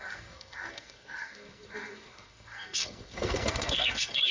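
Birds in a pigeon loft: faint, evenly repeated calls for the first three seconds, then, about three seconds in, a louder flurry of pigeon wing flapping with high chirps of lovebirds over it.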